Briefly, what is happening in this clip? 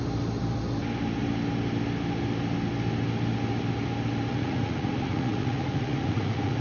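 Steady drone of a light aircraft's engine and propeller, one constant low hum with higher overtones over a rushing wind noise.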